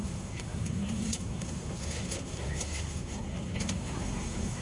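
Steady low hum of a car's cabin with the vehicle running, overlaid by a few light clicks and taps as chicken nuggets and a plastic sauce cup are handled. The sharpest click comes about a second in.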